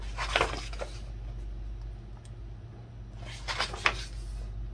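Glossy magazine pages being handled and turned: two short papery swishes, about half a second in and again near four seconds, the second ending in a sharp snap as the page flips over, above a low steady hum.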